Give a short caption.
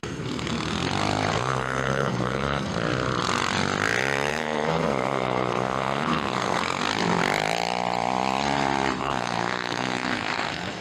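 Motocross dirt bike engines revving hard, the pitch climbing and falling again and again as the bikes accelerate and back off over the track. At times more than one bike is heard at once.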